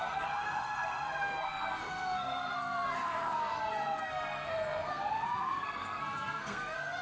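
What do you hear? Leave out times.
Several fire-truck sirens wailing at once, their pitches rising and falling out of step with one another.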